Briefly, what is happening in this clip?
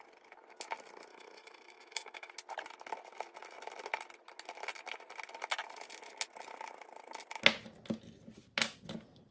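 Small metal parts and hand tools clicking, clinking and scraping while an antique electric fire-alarm bell's electromagnet coil assembly is dismantled by hand and its screws and nuts are set down.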